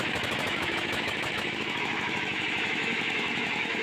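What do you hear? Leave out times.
Single-cylinder diesel pump-set engine running steadily after being hand-crank started, with a rapid, even knock of its firing strokes. It has just been repaired, with its fuel system bled of air.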